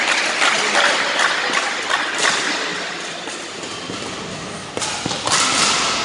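Badminton rackets striking a shuttlecock, with sharp cracks and thuds echoing in a large sports hall. The hits are sparse in the middle and come quickly again about five seconds in.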